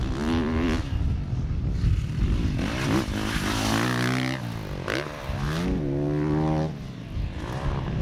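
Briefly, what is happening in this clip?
KTM 450 four-stroke motocross bike ridden on a track.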